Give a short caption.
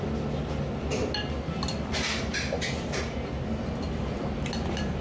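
A ramen bowl and its soup spoon clinking and knocking as the bowl is handled and set down on a tray.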